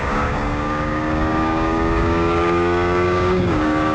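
Yamaha R15 V4's 155 cc single-cylinder engine accelerating hard, its pitch climbing steadily with speed. About three and a half seconds in the pitch drops sharply as the rider shifts up a gear, then starts climbing again.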